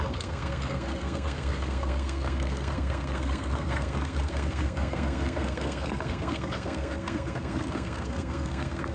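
VS-2260 plastic shredder running under load as its cutters draw in lumps of white plastic: a steady low motor drone with a constant hum, overlaid by continual cracking and crunching of plastic being cut.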